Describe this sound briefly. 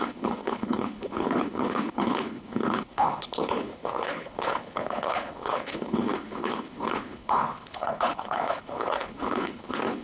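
Close-miked biting and chewing of a brittle white chalk block.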